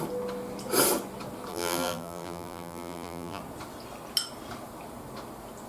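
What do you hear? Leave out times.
A person slurping ramen noodles from a bowl.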